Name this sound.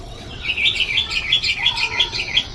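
bird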